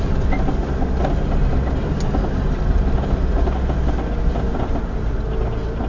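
Four-wheel drive's engine running steadily under load while climbing a rough track: a low, even drone with a few light ticks.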